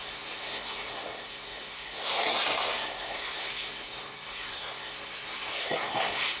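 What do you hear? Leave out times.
Outdoor webcam feed with a steady hiss and a low electrical hum.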